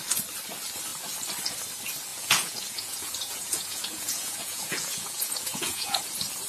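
Egg-dipped, rusk-crumb-coated bread pockets deep-frying in hot oil: a faint steady sizzle with scattered crackles and pops, one sharper pop a little under two and a half seconds in.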